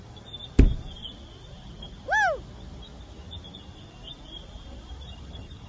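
A golf club clicks against a ball, and under a second later a sharp, loud pop as the chipped ball knocks the cork out of a champagne bottle. About two seconds in, a short whistle-like call rises and falls in pitch.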